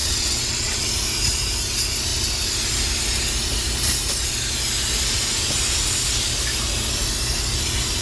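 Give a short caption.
Aerosol cleaner can spraying in a long, steady hiss.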